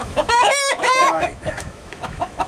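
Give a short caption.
Backyard chickens clucking in quick runs of short notes.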